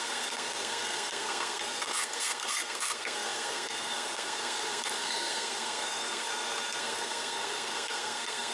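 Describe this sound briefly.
Workshop tool sounds.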